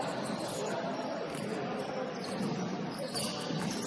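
Basketball shoes squeaking on a hardwood gym court in short, high chirps during play, with the loudest squeak a little past three seconds in, over the general noise of the gym.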